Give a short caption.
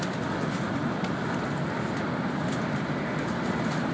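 Steady rumble and rush of an N700 series Shinkansen running at speed, heard inside the passenger cabin.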